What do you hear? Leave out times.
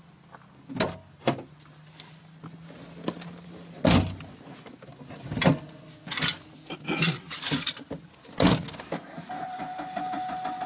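Sharp clicks and knocks inside a Ford Ranger pickup's cab.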